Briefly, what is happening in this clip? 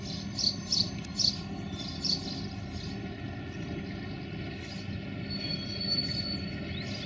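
Diesel engine of a 060-DA (LDE2100) diesel-electric locomotive running steadily as it draws a freight train slowly through the station.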